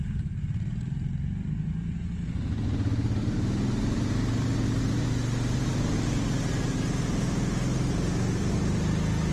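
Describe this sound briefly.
Quad bike (ATV) engines running and revving through mud, the engine pitch rising and falling.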